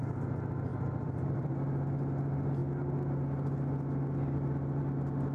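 Cabin sound of a Class 158 diesel multiple unit pulling away under power: the underfloor diesel engine drones with a steady low hum that firms up about one and a half seconds in, over rumble from the wheels and track.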